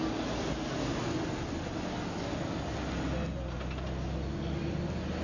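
Audi R8 supercar engine running at low speed as the car crawls past, over a steady noise of street traffic and people.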